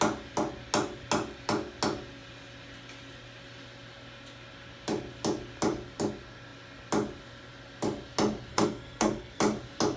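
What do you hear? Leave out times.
Small Matco mallet with a Teflon tip lightly tapping copper wire into the O-ring groove around a cylinder sleeve of an engine block.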